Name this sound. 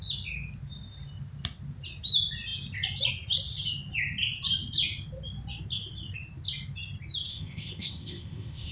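bird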